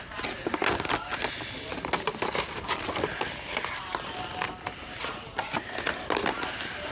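A sheet of paper being folded and creased by hand into a paper plane: irregular crinkles and rustles, with one sharper crackle about two-thirds of the way through.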